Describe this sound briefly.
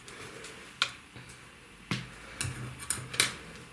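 Knitting needles clicking and tapping against each other as stitches are knitted off a cable needle: about eight sharp, irregular clicks.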